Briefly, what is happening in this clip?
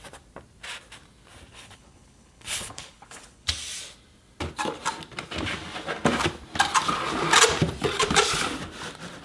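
Paper leaflets and a plastic packaging bag being handled.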